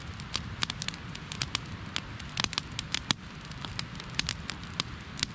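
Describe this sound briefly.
Wood campfire crackling, with frequent sharp pops and snaps.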